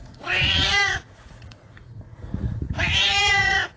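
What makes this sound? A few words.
cat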